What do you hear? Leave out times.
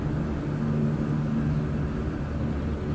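Gondola lift station machinery running with a steady low hum as a cabin moves slowly through the station.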